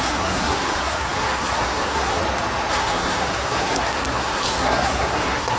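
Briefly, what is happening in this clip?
Indistinct voices of children and adults chattering.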